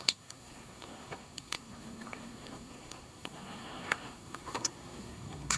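Small metal screws and printer-kit parts being handled and fitted with a screwdriver: scattered light clicks and taps, a few sharper ones, over a faint low hum.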